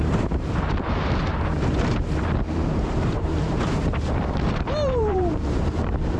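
Wind buffeting the microphone over the steady running of a small jon boat's outboard motor and the rush of water. About four and a half seconds in there is a short falling call.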